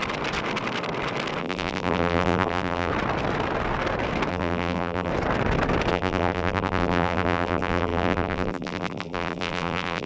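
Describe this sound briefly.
Steady wind rush on the microphone over the tyre and road noise of a car driving at speed.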